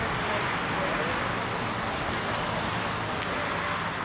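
A steady vehicle-like rumble and hiss with no clear changes, with faint voices in the background.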